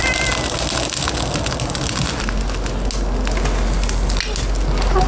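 Thick, starch-thickened sauce being poured over a braised pork hock on a plate, heard as a steady fine crackling with many small scattered clicks.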